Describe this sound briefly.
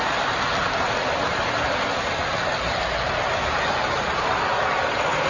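Model train cars and a diesel locomotive rolling past on the track: a steady, even hiss of small wheels running on the rails.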